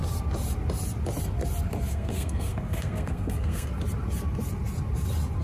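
Hands rubbing and pressing along a sill plate stuck down with 3M double-sided tape, a run of short scuffs and rubs as the adhesive is pressed evenly into place, over a steady low background rumble.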